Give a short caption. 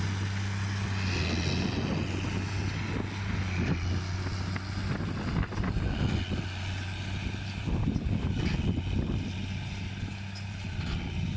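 Ford TW-35 tractor's turbocharged six-cylinder diesel engine working steadily under load as it pulls a Massey Ferguson 190 large square baler.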